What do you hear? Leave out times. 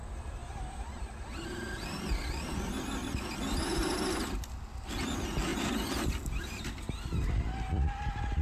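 Electric motor and gear whine of a Vanquish VS4-10 Origin RC rock crawler, rising and falling in pitch in bursts as it is throttled on and off while climbing.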